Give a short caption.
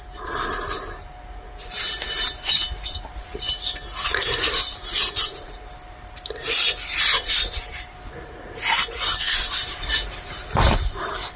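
Cast-aluminium VW cylinder heads being handled and turned over by hand.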